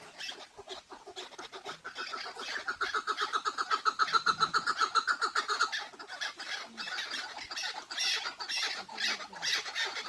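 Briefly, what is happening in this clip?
Chukar partridges calling: long runs of fast, chattering chuck notes, the excited 'hıngırma' call of males calling against each other.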